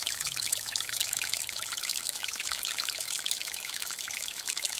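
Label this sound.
water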